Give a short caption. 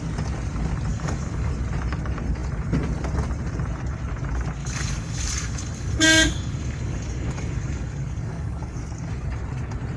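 Car interior noise while driving: a steady low rumble of engine and tyres.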